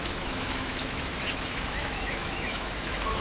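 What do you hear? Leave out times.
Light rain falling steadily, with many small drops ticking and dripping, and a few faint bird chirps.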